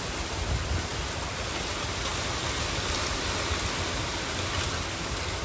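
Steady outdoor background noise: an even hiss with a low rumble underneath.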